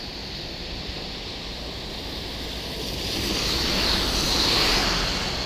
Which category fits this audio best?
Sound effects > Vehicles